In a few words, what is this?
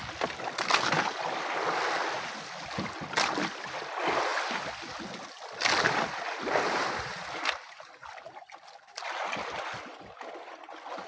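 wind and waves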